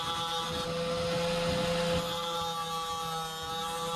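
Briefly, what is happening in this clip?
Angle grinder running at speed with a steady whine, its disc grinding against the cutter teeth of a chainsaw chain to sharpen them.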